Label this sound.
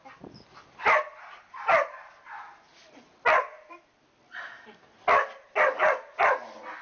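dog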